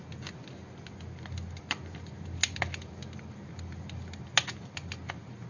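Plastic housing of a Micromax keypad phone clicking as a metal pry tool works along its seam to unclip the case, a few irregular sharp clicks over a low steady hum.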